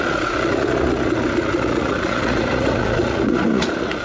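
Yamaha YZ250 two-stroke dirt bike engine running steadily under light throttle on a trail ride.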